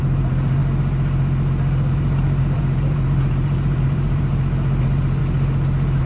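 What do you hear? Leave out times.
John Deere 700-series crawler dozer's diesel engine running steadily at idle, heard from the operator's cab.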